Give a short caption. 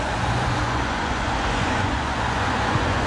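Steady road traffic noise as a convoy of police vans and an ambulance drives past: engines running and tyres on asphalt, with no siren.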